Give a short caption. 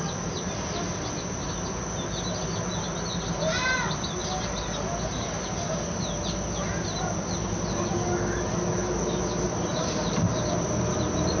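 Hatching chicken chick peeping faintly inside an egg incubator: a few short falling peeps now and then over a steady low hum and a constant high tone.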